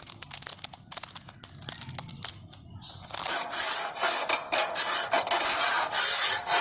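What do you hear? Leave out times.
A run of harsh scratching and scraping noises: fingernails scratching over a woven mat.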